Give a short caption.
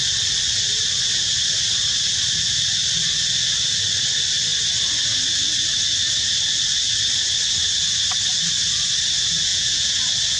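Loud, steady high-pitched drone of an insect chorus, with a low rumble beneath.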